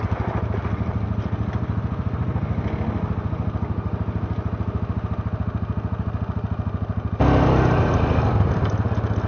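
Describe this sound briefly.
ATV engine running steadily at low revs while riding downhill over a rocky dirt trail.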